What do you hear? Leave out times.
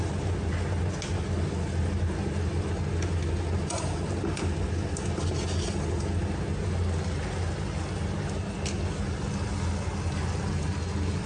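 Induction cooktop running with a steady low hum. A few sharp clicks and knocks of kitchenware come over it.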